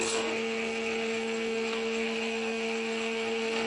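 Table saw motor running at steady speed with a constant hum, the blade spinning free without cutting. A short scrape of wood on the saw table comes a fraction of a second in.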